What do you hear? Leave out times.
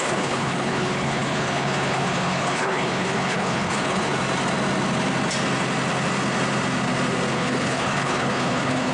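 Rear-loading garbage truck's engine running steadily while its hydraulic bin lifter raises and tips a wheeled bin into the hopper.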